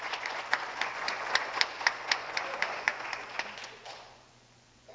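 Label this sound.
clapping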